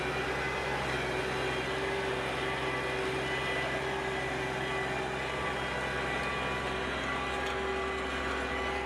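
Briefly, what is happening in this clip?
Case IH Maxxum 140 tractor's six-cylinder diesel engine running steadily under load while pulling a drag harrow.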